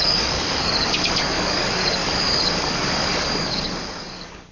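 Forest creek ambience: water flowing with a steady rush, small bird chirps, and three quick sharp clicks about a second in. It fades out near the end.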